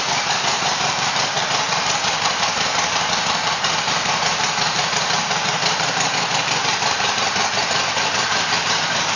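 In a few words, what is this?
motorcycle engine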